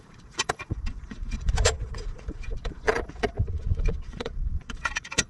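Scattered clicks, knocks and light rattles as a log is handled and positioned on a portable sawmill's bed, over a low uneven rumble.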